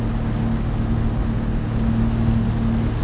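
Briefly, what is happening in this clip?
Motorboat engine running steadily under way, a constant low hum over an even hiss of wind and water.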